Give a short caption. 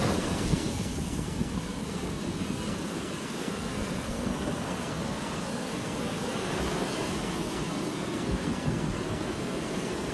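Rough sea surf breaking and washing up a sandy beach in a steady rush, swelling slightly as waves break, with wind buffeting the microphone.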